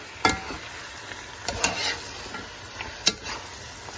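Metal spoon stirring okra, spinach and beef in a sizzling pot, with a few sharp knocks and scrapes of the spoon against the pot over a steady frying hiss.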